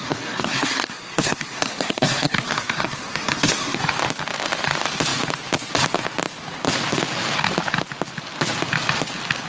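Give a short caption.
Fireworks finale.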